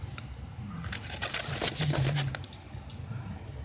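A toy box's packaging being handled and turned close to the microphone, with a cluster of crinkles and clicks between about one and two and a half seconds in.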